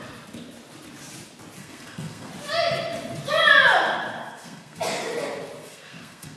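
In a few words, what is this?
karate shouts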